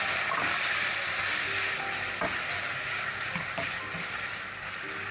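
Cream sizzling in a hot frying pan with chicken pieces as it is stirred with a wooden spoon, with a few sharp knocks of the spoon against the pan. The sizzle slowly dies down as the cold cream takes the heat out of the pan.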